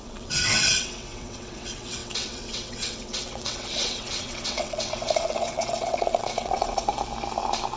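Hot water poured from a stainless-steel kettle into the bottom water chamber of a stovetop moka pot, a steady splashing stream; about four and a half seconds in, a hollow tone joins it as the chamber fills. A short clatter about half a second in.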